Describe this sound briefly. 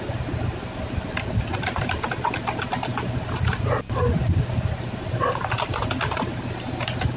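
Computer keyboard typing.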